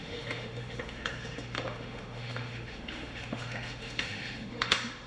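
Kitchen work sounds with a watery sound, scattered small clicks and knocks, and two sharper knocks near the end, over a low steady hum, as watermelon is readied in a blender jar for agua fresca.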